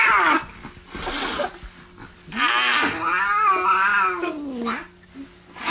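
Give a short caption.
Domestic cat yowling while held and squirming.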